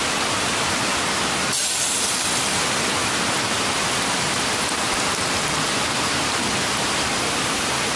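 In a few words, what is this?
falling water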